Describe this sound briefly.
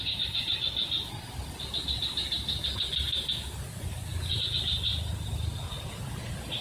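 Wildlife chorus.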